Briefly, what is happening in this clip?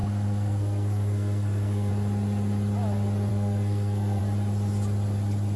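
Turboprop airliner's engine and propeller drone heard from inside the cabin while the plane climbs: a loud, steady low hum with a few higher overtones.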